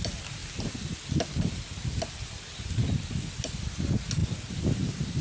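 Water buffalo grazing, tearing and cropping grass with irregular muffled rips, and a few sharp snapping clicks.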